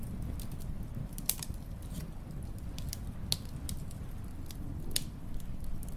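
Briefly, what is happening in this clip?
Wood fire crackling, with scattered sharp pops, over a steady low rumble of storm wind.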